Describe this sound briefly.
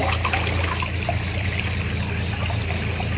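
Shallow stream water trickling and running steadily, with a few brief knocks or splashes.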